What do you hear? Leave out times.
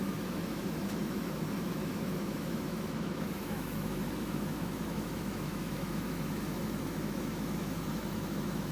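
JCB backhoe loader's diesel engine running steadily while the backhoe arm works its hydraulics, lifting concrete pipes off a truck. One sharp knock comes late on.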